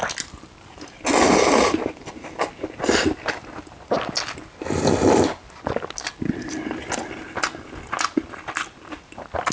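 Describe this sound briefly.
Close-up eating sounds: instant cup-ramen noodles slurped in about half a dozen louder bursts, with chewing and crunching of kimchi between them.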